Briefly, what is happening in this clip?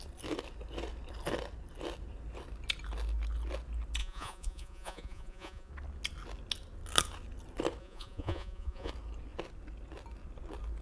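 Close-up crunching and chewing of raw vegetables.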